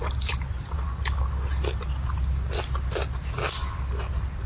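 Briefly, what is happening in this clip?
Close mouth sounds of a person chewing spicy papaya salad with rice noodles: scattered wet clicks and small crunches over a steady low rumble.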